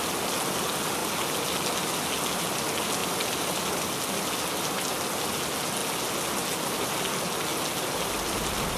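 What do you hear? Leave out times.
Steady rain falling.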